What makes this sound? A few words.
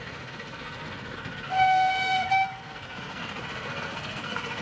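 steam locomotive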